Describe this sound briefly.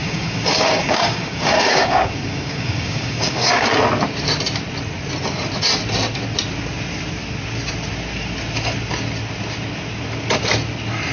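Thin titanium stove-base plates and a camping stove's metal legs clicking, clinking and scraping as they are handled and clipped together. The knocks and rubs come irregularly, in short clusters with pauses between.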